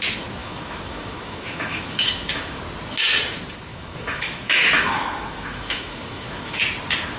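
Sharp clicks and clacks from a Babyliss Pro curling iron being handled, its spring clamp opening and snapping shut on sections of hair. There are a handful of clicks, and the two loudest come about a second and a half apart midway through.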